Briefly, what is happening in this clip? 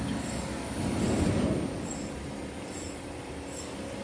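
TCK46A slant-bed CNC lathe running.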